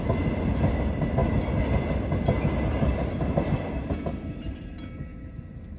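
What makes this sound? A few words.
freight train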